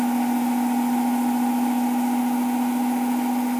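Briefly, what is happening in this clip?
Indesit Innex BWE91484 washing machine in its final spin at full speed, rated 1400 rpm, which the uploader reckons is really nearer 1450–1500 rpm. The motor and drum run as a steady hum with a higher whine above it, the pitch creeping up slightly.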